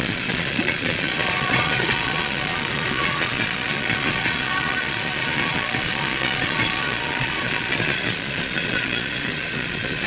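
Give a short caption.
Empty flatcars of a freight train rolling past, with steel wheels rumbling and clicking over the rail joints.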